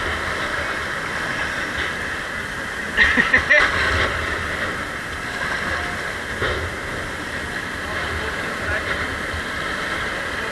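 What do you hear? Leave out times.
Fast-flowing river water rushing through a weir rapid, heard from a kayak, with paddle strokes splashing.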